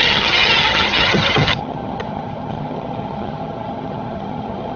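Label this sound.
masking tape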